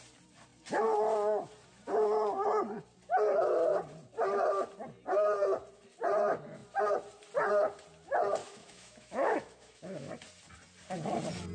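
American Foxhounds baying: about ten loud, drawn-out pitched bays, the first few long and the later ones shorter and coming quicker.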